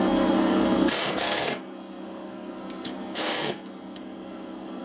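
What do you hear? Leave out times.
Pneumatic air chisel hammering through the copper windings of an electric motor stator, cutting the copper free.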